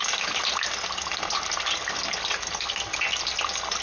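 Rice-paper spring rolls deep-frying in hot oil, about 170 °C, in an electric deep fryer: the oil bubbling and crackling steadily with many small pops.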